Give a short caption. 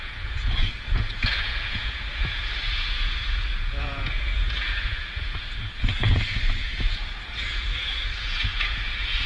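Ice hockey skates scraping and gliding on rink ice, with a steady rumble of wind on the microphone from skating speed.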